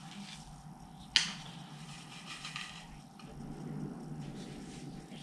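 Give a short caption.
Gritty bonsai soil mix being scooped from a bowl with a plastic scoop and poured into a bonsai pot around the roots.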